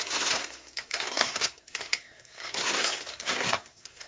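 A small packaging bag crinkling in several short bursts as it is handled.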